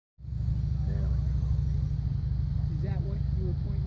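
Wind buffeting the microphone, a loud steady low rumble, with faint voices talking in the background.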